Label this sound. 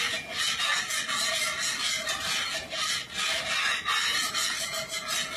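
utensil stirring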